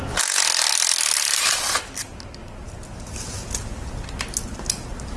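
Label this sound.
impact driver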